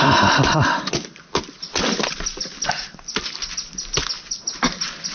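Large knife chopping into wood on a log, splitting and shaping sticks: a series of sharp, irregularly spaced strikes, about eight in all. A short vocal sound comes at the very start.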